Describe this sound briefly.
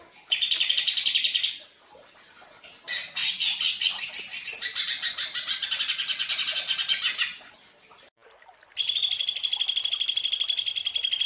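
Green leafbird (cucak ijo) singing loudly in bright, high phrases broken by short pauses.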